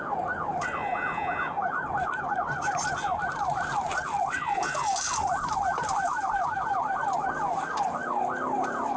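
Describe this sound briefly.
Police siren sounding a rapid yelp, heard from inside the moving patrol car.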